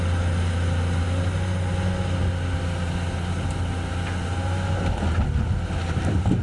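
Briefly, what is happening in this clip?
Hyundai 480LC-9S crawler excavator's diesel engine running steadily under load, with a steady whine over the low engine note.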